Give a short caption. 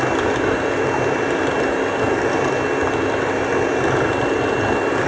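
Handheld electric mixer running steadily, its twin beaters whipping instant coffee and hot water into a thick dalgona foam in a ceramic bowl.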